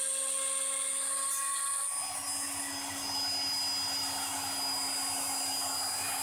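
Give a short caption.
High-Z CNC-Step router spindle whining steadily while its small end mill cuts the metal mold plate, with the tone shifting as the cut changes.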